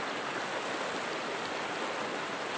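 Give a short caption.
Steady rush of a trout stream's flowing water.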